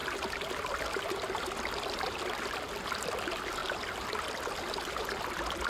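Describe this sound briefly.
Small creek cascading over rocks: a steady rush of running water with many small splashes and gurgles through it.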